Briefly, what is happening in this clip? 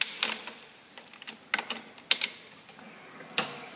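A badminton racket being strung on a stringing machine: GOSEN RYZONIC 65 string rubbing and zipping as it is woven and pulled through the cross strings, with sharp clicks from the machine's clamps and tensioner head coming in irregular clusters.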